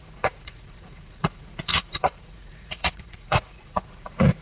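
Scattered faint clicks and light taps, irregular and about a dozen in all: a pocket multi-tool knife and hands knocking against the sheet-metal casing of an optical drive while it is being taken apart.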